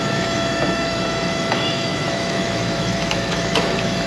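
Steady mechanical hum and whine of a snorkel boom lift's motor running as it raises a load, with a few light clicks and knocks along the way.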